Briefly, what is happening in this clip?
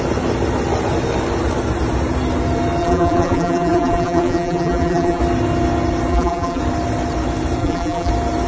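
A military helicopter's engines and rotor running in a hover, heard from inside the cabin with the side door open. It is a loud, steady deep rumble with a few steady humming tones.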